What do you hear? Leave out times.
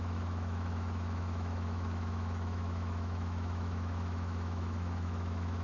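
Helicopter running steadily, a deep constant hum from rotor and engine with a faint steady higher tone above it. The level holds even throughout, with no sign of it approaching or passing.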